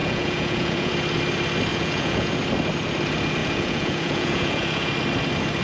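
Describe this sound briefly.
Motorcycle engine running at a steady cruising speed, its note holding one pitch, under a constant rush of wind and road noise.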